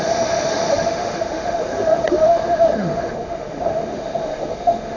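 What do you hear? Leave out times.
Scuba diver breathing through a regulator underwater.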